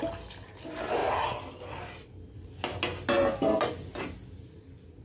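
Milk poured from a metal pot splashing into a metal kadai. About three seconds in, a metal spatula clinks and scrapes against the kadai several times as the milk and vermicelli are stirred.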